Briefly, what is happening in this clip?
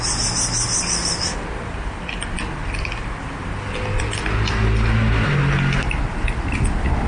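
Kittens chewing and crunching dry cat kibble, small scattered crunches and clicks over a steady low rumble.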